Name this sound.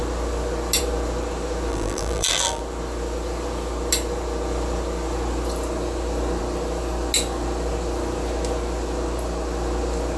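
spoon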